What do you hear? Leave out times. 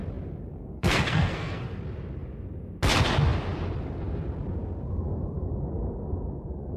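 A steady low rumble that slowly grows louder.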